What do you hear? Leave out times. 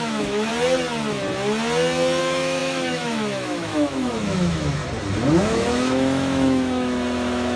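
Yamaha OX99-11's V12 engine, a detuned version of Yamaha's OX99 Formula 1 engine, revved in sharp blips, with spells of steady running in between.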